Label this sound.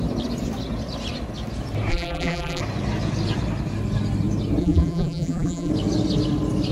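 birds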